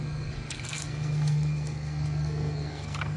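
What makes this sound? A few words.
motor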